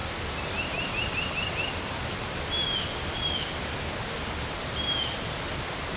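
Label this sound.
wind, bird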